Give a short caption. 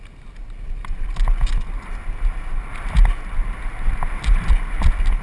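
Downhill mountain bike rattling and knocking as it rides fast down a rough, dry dirt trail, with tyre noise on the dirt and a low rumble.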